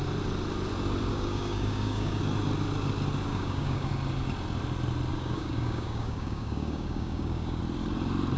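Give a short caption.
A 1998 Kawasaki KLR 250's single-cylinder four-stroke engine, heard from on the bike, pulling away from a stop and riding on.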